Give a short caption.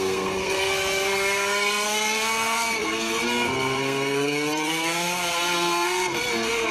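MotoGP racing motorcycle engine at high revs, its pitch rising and falling with gear changes and throttle through corners, dubbed over the riding footage.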